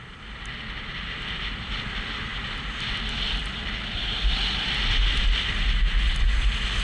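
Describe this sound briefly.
Wind buffeting an action camera's microphone, with skis hissing and scraping over packed snow on a downhill run.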